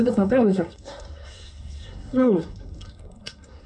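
A woman speaking at the start and again briefly halfway through, with soft eating sounds in the quieter gaps between.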